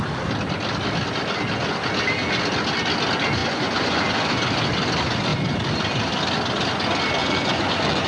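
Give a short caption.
Engines of big American cars running at low speed as they drive slowly past one after another, a steady low-pitched engine noise.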